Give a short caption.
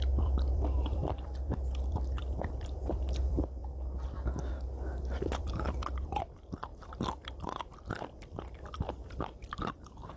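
Close-up crunching and chewing of raw sea cucumber pieces, with many sharp crunches.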